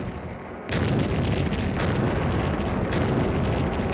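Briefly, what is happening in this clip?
Battle sound.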